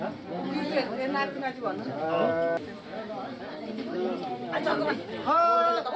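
Several people's voices overlapping: laughter and exclamations, with a few drawn-out vocal calls, the loudest near the end.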